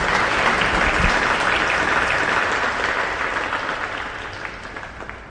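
Live audience applauding, the applause thinning out over the last couple of seconds to a few scattered claps.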